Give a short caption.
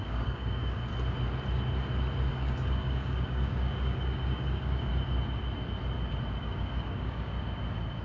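Boat motor running steadily with a low hum and a constant high-pitched whine.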